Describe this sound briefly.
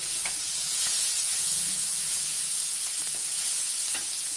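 Peas, tomato and ground masala paste sizzling in oil in a metal kadai while a flat steel spatula stirs and scrapes, clicking against the pan now and then.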